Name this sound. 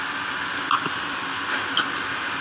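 computer mouse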